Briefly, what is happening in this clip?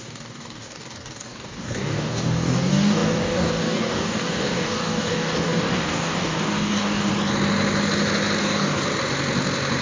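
A work vehicle's engine running quietly.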